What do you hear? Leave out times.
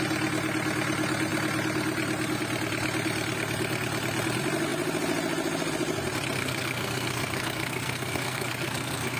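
A freshly assembled engine on a test stand, idling steadily on its first test run.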